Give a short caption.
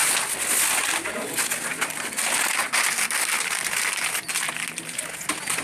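Sheets of vinyl off-cuts rustling and crinkling as they are handled and shuffled, an uneven run of scrapes and crackles.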